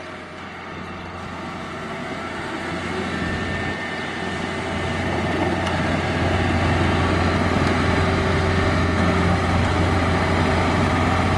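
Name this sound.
combine harvester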